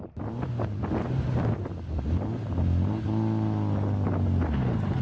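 Engine of a small open two-seater sports car working hard up a steep rocky trials climb, its note rising to a peak about three seconds in as the car passes close, then easing. Wind buffets the microphone.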